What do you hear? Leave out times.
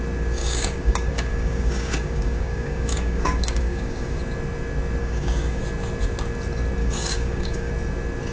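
Carving knife slicing into a basswood block: a run of short, crisp cuts and scrapes as wood chips are pared away.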